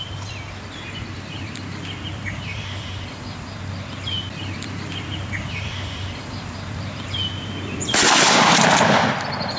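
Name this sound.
shotgun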